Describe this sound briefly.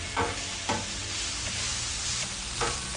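Steel spatula chopping and turning pulled chicken on a Blackstone flat-top griddle, with four sharp metallic clinks of blade on the steel plate. Under them is a steady sizzle of the chicken frying in a little oil and butter.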